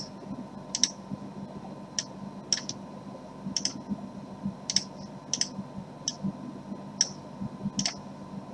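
Computer mouse clicking: over a dozen short single clicks at irregular intervals, as text is selected and a font list is opened and scrolled, over a faint steady hum.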